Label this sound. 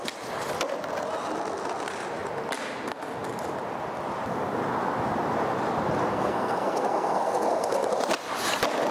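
skateboard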